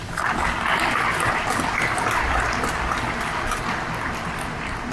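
Audience applauding, a dense patter of many hands clapping that starts about half a second in and fades toward the end.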